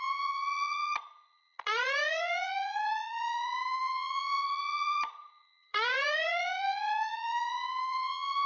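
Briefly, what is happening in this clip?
Federal Signal 300GCX SelectTone speaker/siren sounding its whoop tone in fire alarm.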